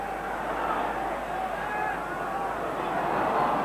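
Football stadium crowd noise: a steady din of thousands of voices, slowly swelling toward the end.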